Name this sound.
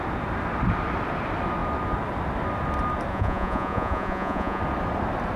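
reversing alarm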